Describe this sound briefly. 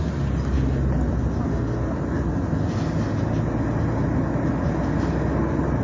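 Steady low rumble of a car driving, heard from inside the cabin.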